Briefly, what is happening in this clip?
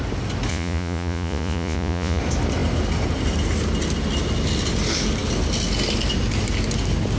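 City street noise heard while walking along a sidewalk: a steady low rumble of traffic, with a few light clicks scattered through it.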